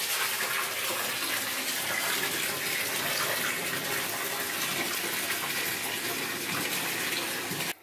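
Bathtub tap running, water pouring steadily into the filling tub. It cuts off abruptly near the end.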